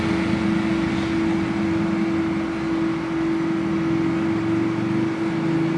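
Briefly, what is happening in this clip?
A steady motor-like hum holding one constant tone.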